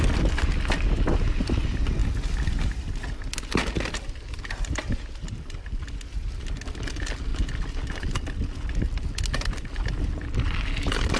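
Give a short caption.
Mountain bike ridden fast over a forest dirt trail: tyres rolling over dirt and leaves, with frequent knocks and rattles from the bike over bumps and wind rumbling on the microphone.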